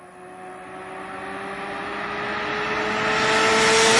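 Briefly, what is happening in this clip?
A motorcycle approaching at high speed and passing close by. Its engine note climbs steadily and grows louder as it comes.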